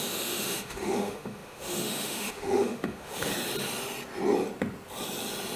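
Plane blade in a honing guide stroked across 40-micron abrasive lapping film wet with honing oil: about four faint rasping strokes, each just under a second. Short, lower-pitched sounds come between the strokes.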